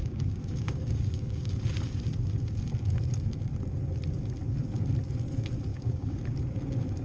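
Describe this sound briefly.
Wind buffeting the microphone of a bicycle-mounted GoPro while riding, a steady low rumble, with scattered light clicks and rattles as the bike rolls over the pavement.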